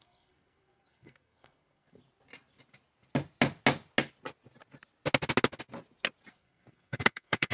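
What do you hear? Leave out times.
Claw hammer driving nails into pallet-wood slats.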